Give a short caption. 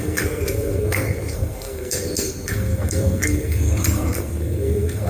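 Irregular sharp clicks and light taps as a gray langur handles things on a wooden table close by, over a low rumble.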